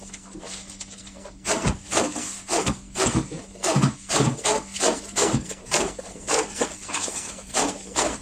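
Repeated short strokes of hand work on the wooden-stud and gypsum-board partition, about two or three a second, starting about two seconds in.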